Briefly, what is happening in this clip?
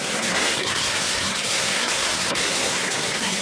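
Demolition derby cars' engines running together in a steady din.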